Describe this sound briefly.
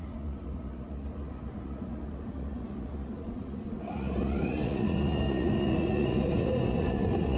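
HSD ES919 10 hp spindle motor on a CNC router, with a steady machine hum under it.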